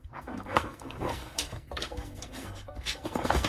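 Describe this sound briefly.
Labrador retriever panting while its nylon harness is unbuckled and pulled off.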